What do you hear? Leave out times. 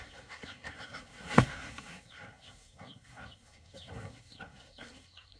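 Chickens clucking and peeping, with many short high falling calls.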